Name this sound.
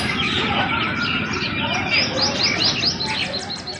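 bird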